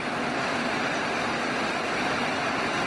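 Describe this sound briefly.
Heavy rain pouring steadily, a loud, even hiss of downpour.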